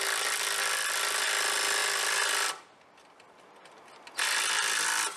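Power tool running flat out while a fastener on the bus's engine mount is taken off: one long run that stops about two and a half seconds in, then a second short burst about four and a half seconds in.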